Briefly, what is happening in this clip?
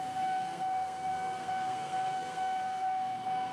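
Railway level-crossing warning bell ringing: a rapid repeating ding on one steady pitch that keeps going while the barriers are down.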